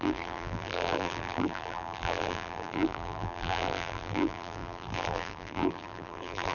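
Water being bailed out of a muddy ditch with a plastic bucket: a splash of flung water about every second and a half, six times, with the bucket scooping in between.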